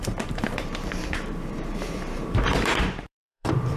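Scattered knocks and clicks of household objects being handled, with a louder clatter about three seconds in. The sound then cuts out for a moment and comes back as a steady low hum.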